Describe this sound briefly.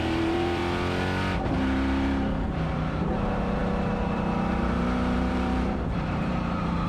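LS3-swapped Mazda Miata's 6.2-litre V8, heard from inside the cabin under hard acceleration on track. The engine note climbs steadily in pitch through three long pulls, each ending in a sudden drop, with a steadier, lower stretch in between.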